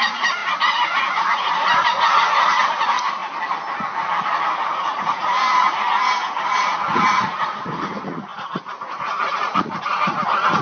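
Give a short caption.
A flock of geese honking on the water, many calls overlapping continuously.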